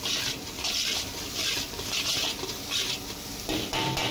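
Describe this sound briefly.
Long metal spatula scraping and clanking against a large iron wok in repeated strokes as fried rice is stir-fried, over a steady sizzle from the hot pan.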